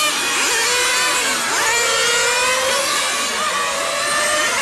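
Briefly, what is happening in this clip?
Several 1/8-scale on-road nitro RC racing cars' small two-stroke glow engines running at high revs, overlapping, each one's pitch rising and falling as it brakes and accelerates through the corners.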